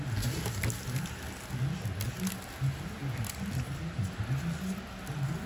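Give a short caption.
Sand tossed by hand onto resin-coated reef rock, pattering as the grains land, with a few small ticks.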